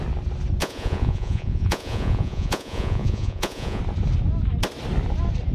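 AK-pattern semi-automatic rifle fired in single shots, about six sharp shots roughly a second apart.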